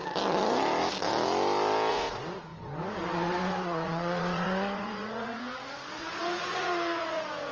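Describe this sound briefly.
A drift car's engine revving hard, its pitch rising and falling again and again as the car is worked through a slide.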